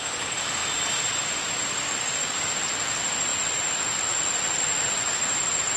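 Steady outdoor background hiss with a thin, unchanging high-pitched whine running through it; no distinct event stands out.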